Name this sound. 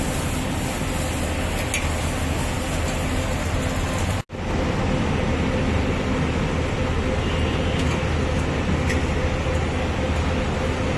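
background noise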